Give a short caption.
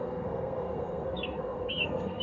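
A faint, steady city hum with a small bird singing over it.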